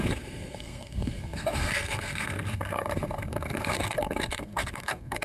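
Handling noise from a GoPro being held and fiddled with: rustling against a jacket and a run of sharp clicks and knocks, coming thicker in the second half.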